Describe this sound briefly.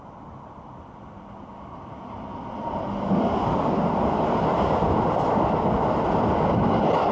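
Keikyu electric train passing through the station at speed without stopping.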